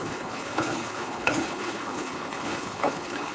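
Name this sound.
spatula stirring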